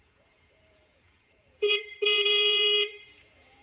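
Small electric horn sounding two steady single-pitch blasts, a short toot and then a longer one of almost a second. It still works after being buried in soil for five days.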